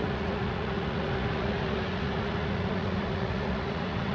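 A machine running steadily: a constant low hum at one pitch over an even rushing noise, unchanging throughout.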